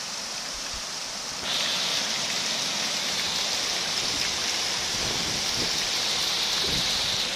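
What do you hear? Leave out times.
Heavy rain pouring down with muddy floodwater rushing across a street, a steady loud hiss.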